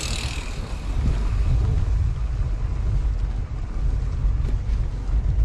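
Wind rumbling on the microphone while cycling over a brick-paved street, with a steady low rumble from the tyres on the pavers. A short hiss comes right at the start as another cyclist passes close by.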